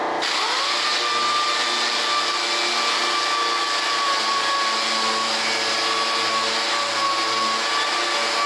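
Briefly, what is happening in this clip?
An electric shop machine's motor running steadily, a steady whine over a rushing noise.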